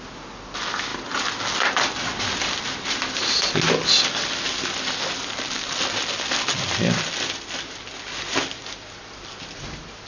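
Bubble-wrap bag crinkling and rustling as it is handled and opened, with a few sharp crackles, the loudest about one and a half seconds in.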